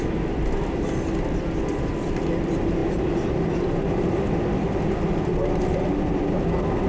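Steady low rumble and hum inside an airliner's cabin as it taxis after landing, with a faint thin tone held above it.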